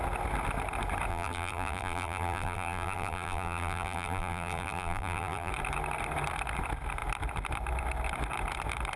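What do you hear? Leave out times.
Sea-Doo personal watercraft engine running at speed, with rushing water and spray against the hull close to the camera.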